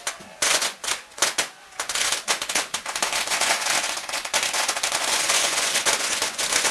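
A string of firecrackers going off: scattered bangs for the first two seconds, then a dense run of rapid pops that cuts off suddenly near the end.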